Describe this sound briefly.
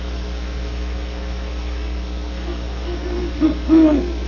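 Great horned owl hooting.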